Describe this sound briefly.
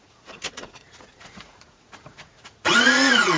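Light clicks and knocks of steel parts being handled.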